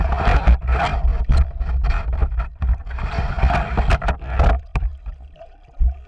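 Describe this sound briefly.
Muffled water noise picked up by an underwater camera as the diver moves.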